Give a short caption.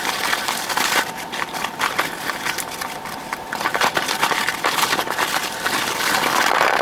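Sped-up rustling, crinkling and tearing as a used disposable vacuum bag is cut open with scissors and its carpet fibres and dust are shaken out onto a plastic sheet, in irregular bursts.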